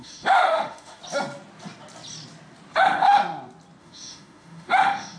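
Kintamani dog barking repeatedly: short, sharp barks about a second apart, some coming in quick pairs.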